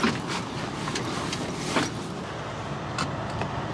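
Steady noise inside a car cabin, crossed by several short rustles and knocks from the camera being handled against the seats, the loudest about a quarter of a second in and again about two seconds in.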